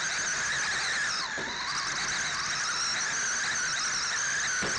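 Late model race cars running at speed on the track, their engines loud and high-pitched; the pitch dips and comes back up about one and a half seconds in and again near the end as cars go past.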